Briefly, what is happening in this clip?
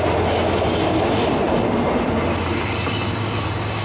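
Diesel-hauled freight train of container wagons crossing a steel girder bridge: a steady rumble with wheels clacking over the rail joints.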